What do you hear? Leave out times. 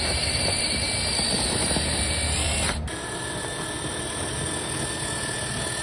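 Traxxas TRX-4 RC crawler on Traxx snow tracks driving under load as it tows a sled: a steady thin electric-motor and gear whine over the noise of the tracks in the snow.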